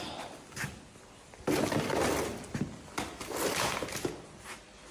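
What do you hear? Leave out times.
Indistinct talking in a small room, in several stretches.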